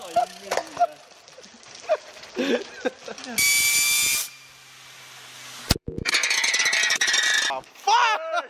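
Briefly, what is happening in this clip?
A homemade steel fidget spinner built from a chain sprocket, spinning and grinding against concrete in two loud stretches.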